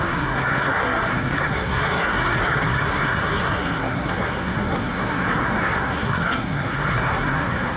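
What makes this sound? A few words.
waves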